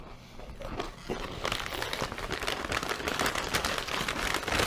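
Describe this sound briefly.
Loud crunching and chewing of Ruffles ridged potato chips, in bouts with short pauses between mouthfuls, with the chip bag crinkling as a hand reaches into it.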